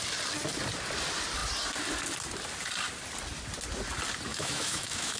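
African elephants feeding in dense bush: leaves rustling and twigs crackling and snapping in many quick, irregular cracks as an adult and a calf pull at the branches.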